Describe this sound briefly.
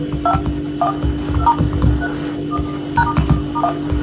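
Touch-tone (DTMF) keypad beeps from smartphones' in-call dial pads as digits are tapped in one after another.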